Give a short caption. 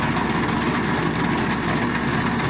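Tractor engine running steadily under load with its mounted reaper cutting green crop.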